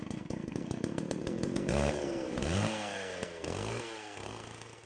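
Small petrol engine speeding up from a rapid putter, then revving up and down several times before fading out near the end.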